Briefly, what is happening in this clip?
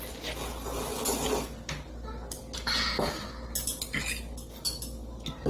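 Chopsticks clicking and scraping against a plate of noodles in scattered light taps.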